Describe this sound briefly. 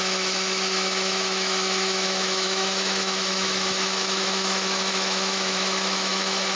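Countertop blender motor running steadily at high speed, liquefying cucumber, kiwi and water in a glass jar.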